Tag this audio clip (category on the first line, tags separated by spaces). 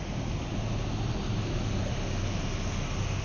Sound effects > Vehicles
transportation vehicle